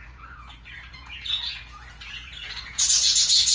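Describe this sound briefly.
Budgerigars chirping and chattering in many short bursts of high calls.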